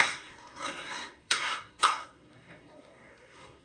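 A steel ladle scraping and stirring cream against the inside of an iron kadhai as the cream heats for ghee. There are a few loud scraping strokes in the first two seconds, the sharpest right at the start and again about two seconds in, then it goes quieter.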